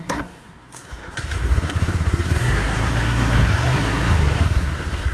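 Honda Air Blade 125 scooter's single-cylinder engine started on the electric starter. After a couple of light clicks it catches about one and a half seconds in, runs up briefly and then settles to a steady, quiet idle.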